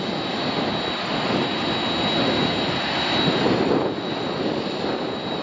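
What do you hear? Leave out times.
Airbus A310's twin jet engines at taxi power: a steady jet noise with a thin high whine.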